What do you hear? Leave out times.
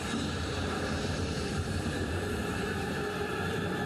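Jet ski engines running across the water amid loud stunt-show sound with amplified voices.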